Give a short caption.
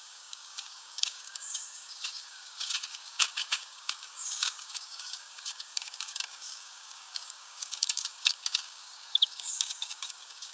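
European goldfinches feeding on sunflower seeds: scattered sharp clicks and taps as their beaks crack seeds and peck the feeder tray.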